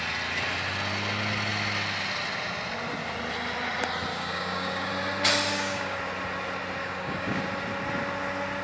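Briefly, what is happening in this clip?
Engine of a V-plow snow-plow truck running steadily as it pushes through deep snowbanks.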